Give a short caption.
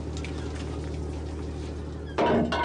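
Steady low drone of a fishing cutter's engine and winch machinery hauling in the trawl.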